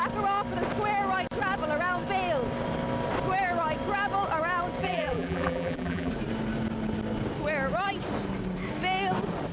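Vauxhall Nova rally car's engine running hard at full throttle on a straight, heard from inside the cabin. Its steady note falls slightly from about five and a half seconds in.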